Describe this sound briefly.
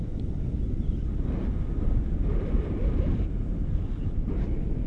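Rushing airflow buffeting the camera microphone during a tandem paraglider flight, swelling and fading in gusts.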